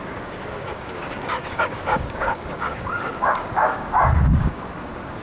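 Dog barking in a quick run of about nine short barks, roughly three a second, with a low thump near the last of them.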